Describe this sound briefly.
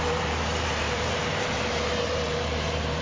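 Running noise of a slow-moving Indian Railways passenger train heard from a coach doorway: a steady rumble and rail noise with a pulsing low hum.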